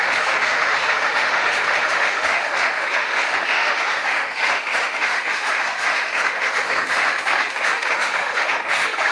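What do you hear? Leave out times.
Large crowd applauding, breaking out all at once and holding steady throughout.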